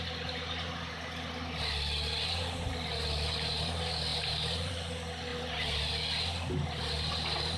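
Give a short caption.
Timberjack forestry harvester working: its diesel engine runs steadily, while the boom and harvester head's hydraulics load it in a string of short surges about a dozen times.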